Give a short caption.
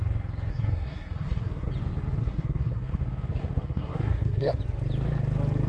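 Motorbike engine running at low road speed, heard from the rider's seat.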